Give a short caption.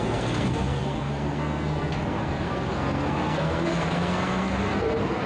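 A vehicle engine running.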